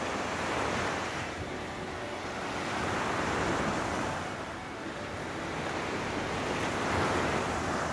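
Small sea waves breaking and washing up a sandy shore, the surf noise swelling and fading three times.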